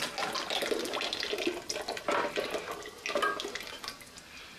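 Thick liquid honey poured from a metal saucepan onto diced pumpkin, making faint, irregular splatting and dripping sounds that thin out near the end as the stream narrows.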